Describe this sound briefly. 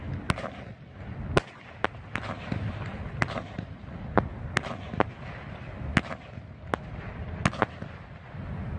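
Criss Cross 16-shot, 200-gram consumer firework cake firing.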